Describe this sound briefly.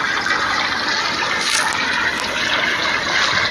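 Steady splashing of water pouring from the return fitting of an Intex above-ground pool into the pool water.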